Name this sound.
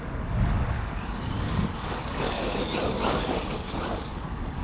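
RC car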